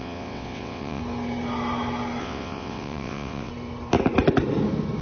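A steady low hum, then about four seconds in a quick run of five or six sharp knocks followed by a short rattle.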